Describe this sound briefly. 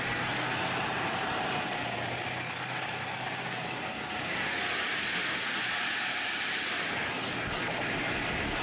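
A 2S1 Gvozdika tracked self-propelled howitzer on the move, its V8 diesel engine and running gear making a loud, steady noise. A high whine rides on top, slowly rising and falling in pitch.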